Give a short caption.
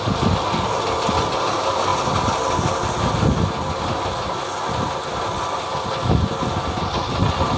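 Tipper truck's diesel engine running while stone aggregate slides off its raised bed, a steady rushing rattle of falling stones over the engine.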